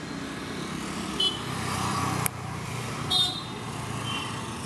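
Street traffic: a motor vehicle's engine hum swelling for about two and a half seconds, then dropping off sharply, with a few brief high-pitched toots.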